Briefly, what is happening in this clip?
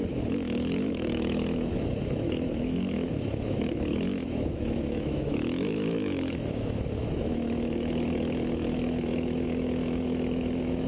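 Desert race vehicle's engine heard from on board, running steadily under way, its pitch rising and falling with the throttle.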